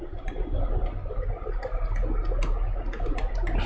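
Light, irregular clicks and taps of a stylus writing on a pen tablet, over a steady low electrical hum.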